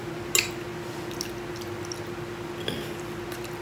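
Chewing and eating sounds, with a sharp click of a metal fork against the plate about half a second in and a few fainter ticks later, over a steady faint hum.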